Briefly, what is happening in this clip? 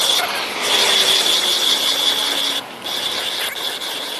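Hand ice auger being cranked down through thick ice: the blades scrape and crunch with uneven, scratchy strokes.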